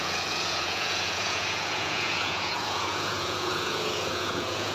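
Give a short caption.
Belarus tractor diesel engines running hard under heavy load, pulling a loaded sugarcane trolley: a steady, loud engine drone.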